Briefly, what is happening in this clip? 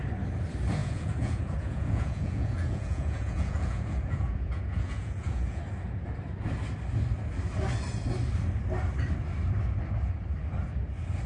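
Freight train of covered hopper cars rolling past: a steady rumble of steel wheels on rail, with repeated clicks as the trucks cross rail joints, and brief high-pitched wheel squeal a few times.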